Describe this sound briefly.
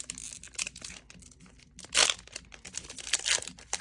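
Foil trading-card pack wrapper torn open by hand and crinkled as the cards are slid out.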